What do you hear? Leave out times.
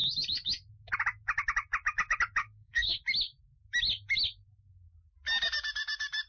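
Female greater green leafbird (cucak hijau) calling: a loud, rapid run of short sharp chirps and whistled notes.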